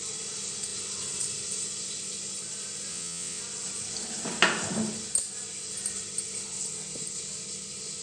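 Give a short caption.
Starch water pouring off freshly boiled rice as a steel pot is held tilted to drain it, a steady running of water. A few clinks of the metal pot and lid are heard.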